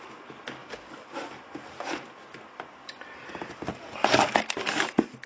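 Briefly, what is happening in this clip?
Cardboard box, foam and plastic packing being handled.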